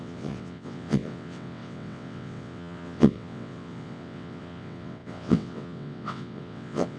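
Steady outdoor traffic rumble, broken by four sharp knocks spaced about two seconds apart, the second one the loudest.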